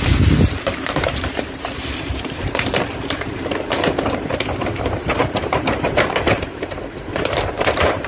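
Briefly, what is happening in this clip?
Dry basmati rice pouring from a plastic packet into a plastic storage container.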